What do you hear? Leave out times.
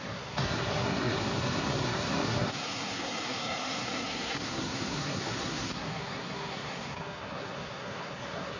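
Steady rushing roar of a waterfall and the water cascading over rock.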